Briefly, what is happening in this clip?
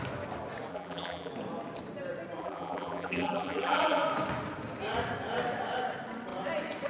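A basketball bouncing on a hardwood gym floor amid voices of players and spectators, in a large, echoing gym.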